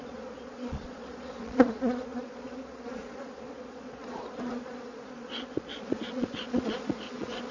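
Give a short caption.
Honeybees buzzing in a steady hum around an open hive.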